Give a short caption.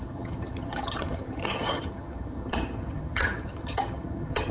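Lychee shells being cracked and peeled by hand, giving a series of short, crisp snaps.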